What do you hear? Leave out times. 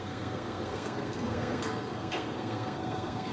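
QMJ4-30 mobile concrete block machine running: steady mechanical noise from its electric motors, with many small knocks and clicks.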